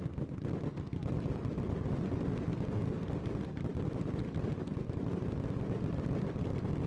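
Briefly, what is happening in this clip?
Fireworks display: an unbroken barrage of rapid crackling and bangs from aerial shells and glittering crackle stars, loud and dense with no let-up.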